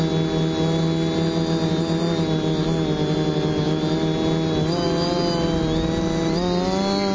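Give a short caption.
Electric motors and propellers of a NEX NEO quadcopter whining steadily, heard close up from the onboard camera. The pitch dips and climbs back several times as the throttle changes in flight.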